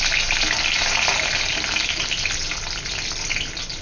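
Cashews sizzling and crackling as they fry in hot oil in a wok, stirred with a wooden spatula. The sizzle slowly dies down.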